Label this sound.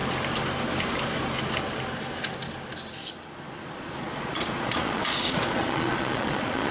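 cordless ratchet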